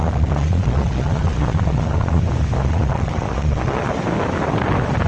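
Wind buffeting the microphone with a steady low rumble, over the wash of small sea waves breaking and running up a sandy beach.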